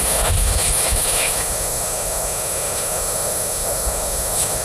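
Air hissing steadily out of a Nissan Xterra's tyre valve as the tyre is aired down from about 38 to 20 psi for a smoother ride on a bumpy dirt road. A few scuffs and knocks sound in the first second and a half.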